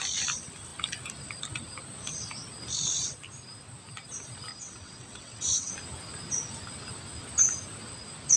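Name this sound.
bird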